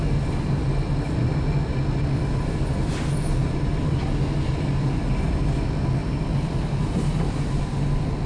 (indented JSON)
{
  "title": "Martin Buber St, Jerusalem - Elevator 2 at Bezalel Academy of Arts and Design",
  "date": "2019-03-25 15:50:00",
  "description": "Elevator (2) at Bezalel Academy of Arts and Design.\nSome people talking, Arabic and Hebrew.",
  "latitude": "31.79",
  "longitude": "35.25",
  "altitude": "811",
  "timezone": "Asia/Jerusalem"
}